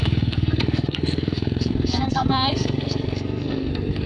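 Motorcycle engine running steadily, its firing pulses even throughout, with a child's voice heard briefly a little past halfway.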